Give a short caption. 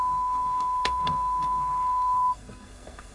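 A steady 1 kHz audio test tone.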